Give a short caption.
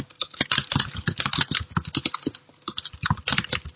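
Typing on a computer keyboard.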